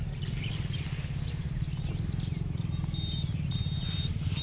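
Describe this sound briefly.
High chirping and squeaking animal calls.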